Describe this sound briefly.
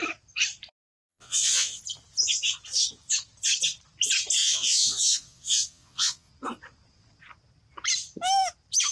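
Young macaques screaming in several bouts of rapid, high squeals, with a few lower cries mixed in.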